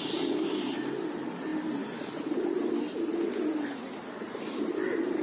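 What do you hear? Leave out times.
A flock of rock pigeons cooing, many low coos overlapping one another in a steady run.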